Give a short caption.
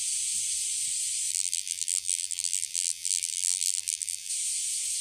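Steady, high-pitched chorus of summer cicadas.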